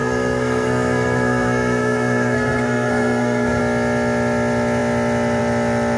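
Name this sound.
air compressor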